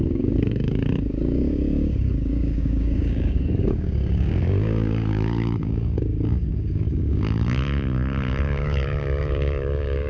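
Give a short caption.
Dirt bike engine running hard.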